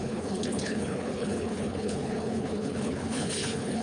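Whey dripping faintly from a cheesecloth bundle of warm quark through a stainless-steel colander into the pot below, with a brief swishing sound near the end, over a steady low room hum.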